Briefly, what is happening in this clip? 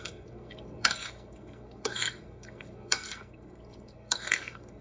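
A metal spoon mixing raw chicken pieces in a soy sauce marinade in a bowl.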